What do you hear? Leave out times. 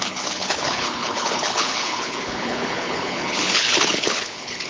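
Shark upright vacuum running over carpet, its brushroll and suction taking up small hard debris that crunches and rattles up into the machine as a dense stream of sharp clicks over the motor noise.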